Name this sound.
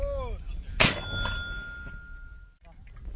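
mortar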